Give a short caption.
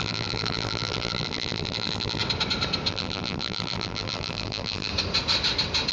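Garden-scale live steam train running on outdoor track: wheels and small rolling stock rattling and clicking over the rails.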